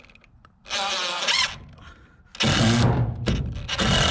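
DeWalt 20V XR cordless driver driving screws up into a wooden barn truss, in three separate runs: a short one with a rising whine about a second in, then two longer, louder runs.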